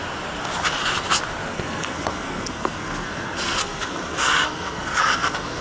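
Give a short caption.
Steady rush of a rocky creek and waterfall.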